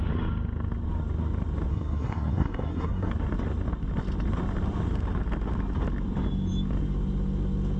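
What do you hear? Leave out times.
Legend car's Yamaha four-cylinder motorcycle engine running at low revs, a steady low rumble heard from inside the cabin as the car creeps along at walking-to-jogging pace and comes to a stop.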